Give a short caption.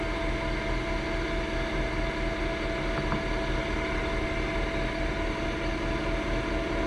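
Wood lathe running steadily at speed, its motor giving a constant hum and whine with a pen blank spinning between centres while it is polished with a cloth and diamond paste.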